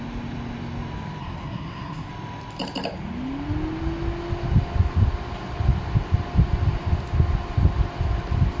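Small square DC cooling fan under Arduino speed control: its hum sags and fades about one and a half seconds in, then after a sharp click it spins up, the whine rising quickly and levelling off at a higher pitch as the fan is switched to a faster speed with the CPU temperature climbing. Uneven low thumps follow through the rest.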